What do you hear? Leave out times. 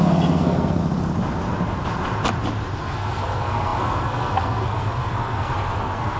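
Steady wind noise on the microphone and road noise while cycling along a street with traffic.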